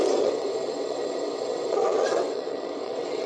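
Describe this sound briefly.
Hydraulic pump of a radio-controlled Liebherr R970 model excavator running with a steady buzzing whine while the boom pushes the bucket down and tilts the machine up onto its tracks.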